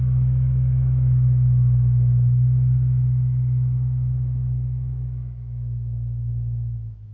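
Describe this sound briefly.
Truck's diesel engine droning low and steady from inside the cab.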